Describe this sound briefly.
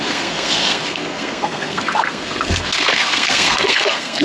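Irregular bursts of splashing, rustling and knocking as a netted fish is handled in a landing net and among the tackle at the water's edge.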